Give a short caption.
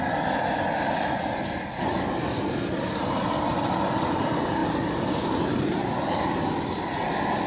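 LPG gas torch burning with a steady rushing roar as it singes the hair off a slaughtered pig's hide.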